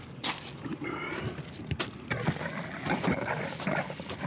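Handling noises as a garden hose with a metal fitting is brought to an RV's fresh-water fill inlet: a few sharp clicks and knocks, a short quick rattle about a second in, and scraping.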